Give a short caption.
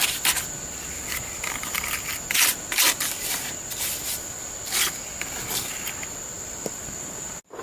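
Steel trowel scraping mortar and knocking on cement blocks while a block wall is laid: an irregular string of short scrapes and taps, a few louder knocks among them. A steady high insect whine runs underneath.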